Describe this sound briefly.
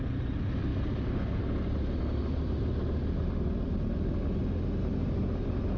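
Motorcycle engine running while riding, under a steady rush of wind noise; the engine note shifts a little now and then.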